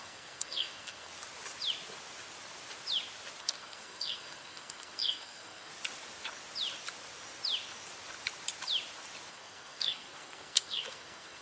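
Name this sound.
bird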